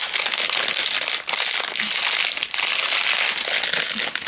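Plastic snack bag being pulled and torn open by hand, crinkling and crackling the whole time.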